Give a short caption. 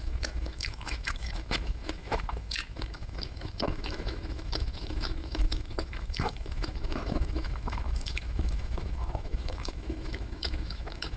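Close-up chewing and crunching of a mouthful of rice with petai beans, squid sambal and salted fish, with many sharp wet mouth clicks.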